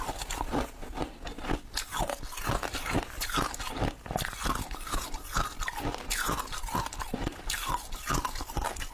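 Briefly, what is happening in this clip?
A person biting and chewing hard, clear ice cubes, close-miked: a dense, continuous run of sharp crunches and cracks.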